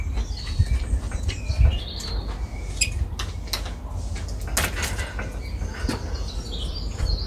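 Small birds chirping in short bursts, with scattered light clicks and taps from the satellite antenna's elements and cables being handled, over a low rumble.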